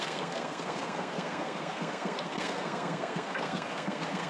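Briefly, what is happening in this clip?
A stream running steadily.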